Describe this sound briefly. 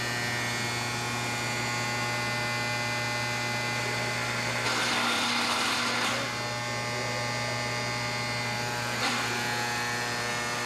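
Hardinge HLV-H toolroom lathe running: a steady motor and spindle hum made of several steady tones. A few short clunks break in.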